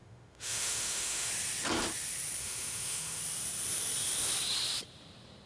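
A steady hiss lasting about four seconds, with one sharp knock about two seconds in; the hiss cuts off suddenly.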